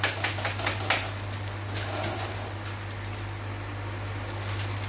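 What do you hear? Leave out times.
Two kittens play-fighting in a wicker basket.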